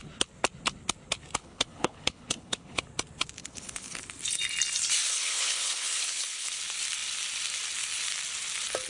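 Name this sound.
frying food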